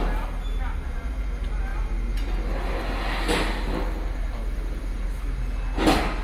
瑞芳車站, New Taipei City - On the platform
Ruifang District, New Taipei City, Taiwan, 13 November 2012, 19:04